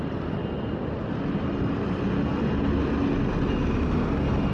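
Steady rumble of city street traffic, with a low engine hum joining about one and a half seconds in.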